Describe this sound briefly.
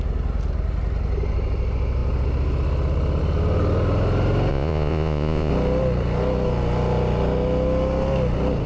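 Harley-Davidson motorcycle's V-twin engine running under way.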